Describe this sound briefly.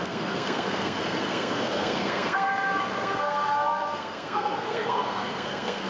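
Busy subway station: crowd chatter and train noise in an underground platform.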